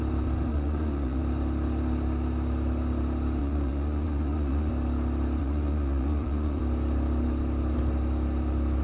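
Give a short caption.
Kymco Quannon 125 motorcycle's single-cylinder engine running steadily while riding, heard from a helmet-mounted camera with a steady low rush of wind and road noise.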